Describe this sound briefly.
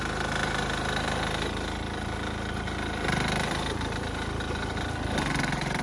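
A Sears Suburban garden tractor's 6 hp single-cylinder diesel engine running steadily.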